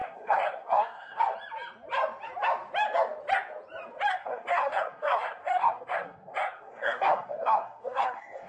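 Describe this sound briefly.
Many dogs barking at once in a continuous, overlapping chorus.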